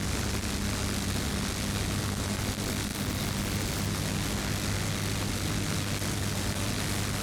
Soundscapes > Other
Field recording taken beneath the towers of a power plant adjacent to its dam. The foreground is the crackling sound of electricity passing through the cables, surrounded by the sounds of nature: grasshoppers, cicadas, crickets, and a few cars in the distance.